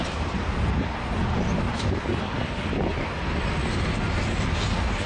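Steady traffic and engine noise heard from the open top deck of a moving double-decker tour bus, with the low sound of the bus's own engine underneath.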